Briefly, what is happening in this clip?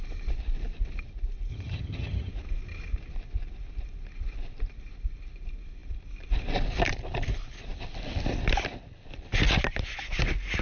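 Wind buffeting an action camera's microphone: a steady low rumble with an uneven hiss.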